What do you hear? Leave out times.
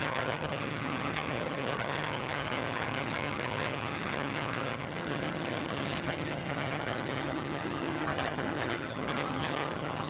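Excavator diesel engine running under hydraulic load as the grapple works breakwater stones, with irregular knocks and clatters of steel and rock over a steady low hum.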